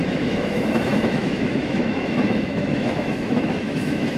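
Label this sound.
freight train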